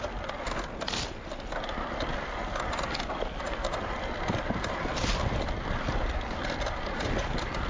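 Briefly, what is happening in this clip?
Electric mountain bike being ridden along a dirt singletrack trail: continuous tyre and wind noise, with frequent sharp rattles and knocks from the bike jolting over roots and rocks.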